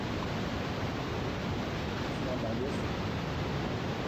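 Steady hiss of background noise throughout, with a brief faint murmur of a voice between two and three seconds in; the plugging-in of the cable makes no clear click.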